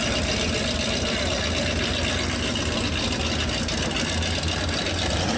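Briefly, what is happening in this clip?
Supercharged engine of a 1941 Willys pro street coupe running steadily as the car rolls off slowly.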